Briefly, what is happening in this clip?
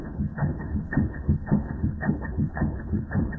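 Replica Ernst Plank tripod toy steam engine running steadily.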